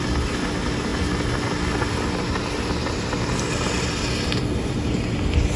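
Steady hiss of a burning smoke bomb pouring out smoke; the higher part of the hiss fades about four and a half seconds in.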